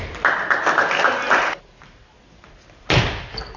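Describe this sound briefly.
Table tennis ball clicking back and forth off bats and table in quick rallies.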